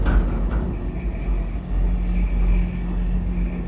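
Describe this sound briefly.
Funitel gondola cabin running up the line, a steady low rumble and hum in the cabin.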